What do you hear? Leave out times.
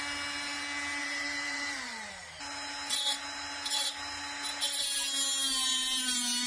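Parkside PWSA 12 B1 12 V cordless mini angle grinder with a 76 mm cut-off disc cutting through M10 steel threaded rod. The motor whine sags and wavers in pitch under load over a harsh hiss of disc grinding steel.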